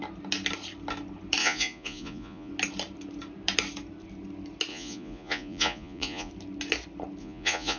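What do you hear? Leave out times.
Metal spoon clinking and scraping against a stainless steel bowl while tossing boiled chicken pieces in marinade.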